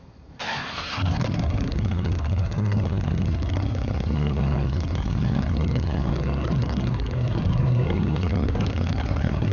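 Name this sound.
motorcycle engine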